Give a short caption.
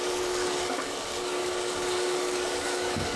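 Automatic spiral-wheel gold panning machine running: a steady pump hum under the splash and trickle of water from the spray bar washing over the spiral pan and pouring into the tub below.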